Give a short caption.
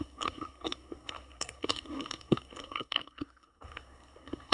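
Close-miked chewing of a soft yellow cheesecake: wet, sticky mouth sounds with many small clicks.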